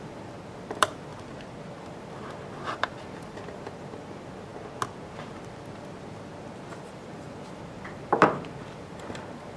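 Small cutters snipping short pieces off black heat-shrink tubing, with the light clicks of small parts and the tool handled on a hard tabletop. There are four sharp clicks a couple of seconds apart, and the last one, near the end, is a longer rattle.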